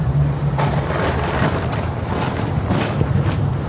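Rustling and handling of gear as a fabric backpack is rummaged through, in a few short scuffling spells over a low steady hum.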